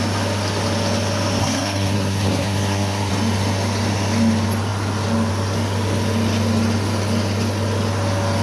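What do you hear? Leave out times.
International Farmall 856 tractor's six-cylinder engine running steadily under load, heard from the operator's seat, as it pulls a New Holland 499 haybine mower-conditioner cutting alfalfa. The haybine's running machinery adds to the steady sound.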